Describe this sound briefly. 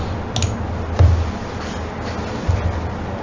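A few faint, sharp clicks, two of them doubled, with soft low thumps among them.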